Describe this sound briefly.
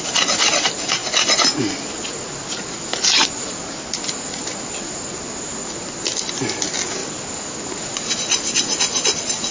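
Bow drill friction fire-making: a wooden spindle driven back and forth in a fire board with fast, even, rhythmic grinding strokes.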